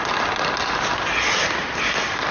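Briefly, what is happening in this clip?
Ice hockey skate blades scraping and carving across the ice in long swelling strokes, with sharp clacks of a hockey stick striking pucks now and then.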